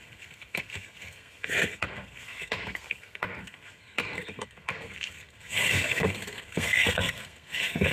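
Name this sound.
hammer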